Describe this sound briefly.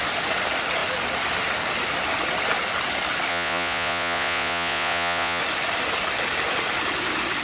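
Water rushing steadily as it swirls down into a large whirlpool, an even rush of noise.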